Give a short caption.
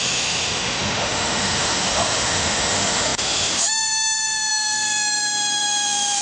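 Handheld pneumatic strapping tool on green plastic strap: a steady hiss of air.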